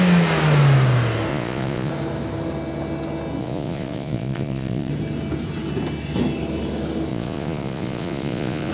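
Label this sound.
car engine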